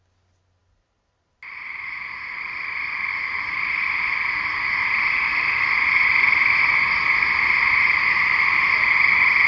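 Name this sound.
cicada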